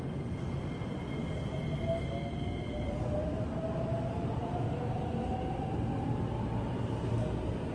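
Electric commuter train pulling out of a station and gathering speed: the motors whine, rising slowly in pitch, over a steady rumble of wheels on rail that grows louder.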